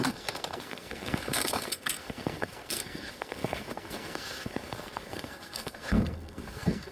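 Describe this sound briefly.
Gear being unloaded from a kayak: scattered knocks and thunks against the hull and the rustle of dry bags being pulled out and set down on rock.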